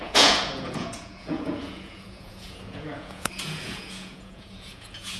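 Plastic RJ45 keystone jack being pressed shut over an Ethernet cable by hand: a loud snap about half a second in, then handling rustle and a sharp, quieter click about three and a half seconds in.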